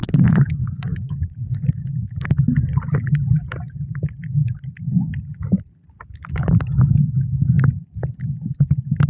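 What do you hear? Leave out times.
Muffled underwater water sound: a low, wavering rumble with scattered faint clicks.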